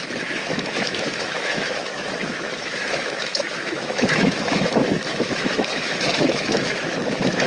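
Mountain bike rolling fast down a dirt trail: wind rushing over the microphone with tyre crunch on the dirt, and rattling knocks from the bike over bumps that come more often and louder from about three and a half seconds in.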